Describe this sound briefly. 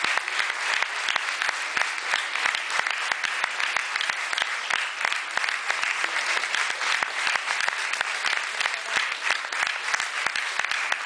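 Audience applauding steadily: a dense, even patter of many handclaps that keeps up without letting up.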